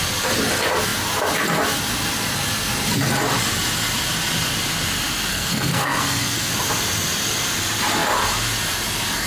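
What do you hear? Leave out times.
Lego Technic car's Power Functions electric motor and plastic gear train whirring steadily as it drives across a table.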